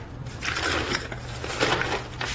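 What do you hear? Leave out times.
Paper rustling and crinkling as a brown paper mailer is opened and a vinyl record in its sleeve is slid out and handled: a run of irregular rustles.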